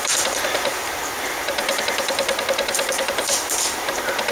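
Light, rapid clicking on a hard vinyl floor as a kitten plays with a tinsel ball: scattered clicks, then a fast run of about ten clicks a second from about two seconds in to past three seconds, and a few more near the end.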